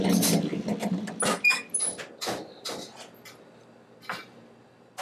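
Hobart floor mixer running with its paddle beating mashed potatoes, then winding down about a second in. It is followed by a string of sharp metal clanks and clicks as the steel bowl and paddle are handled.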